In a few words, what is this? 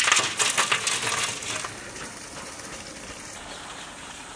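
charcoal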